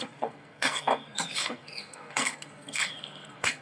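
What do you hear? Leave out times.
A steel spoon stirring and scraping chicken pieces and chilli paste around a steel kadai.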